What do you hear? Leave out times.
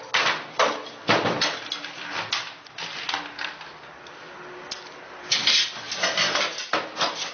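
Irregular clattering, knocking and scraping of hard parts being handled.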